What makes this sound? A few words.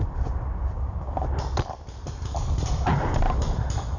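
paintball marker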